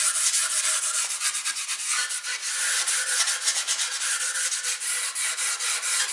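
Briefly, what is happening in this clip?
Abrasive scouring pad, wet with spirit, scrubbing grime off a dark-stained wooden chair frame.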